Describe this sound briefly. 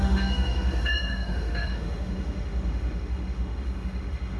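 CSX freight train passing at speed.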